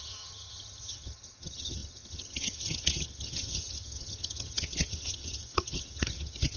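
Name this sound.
mosquito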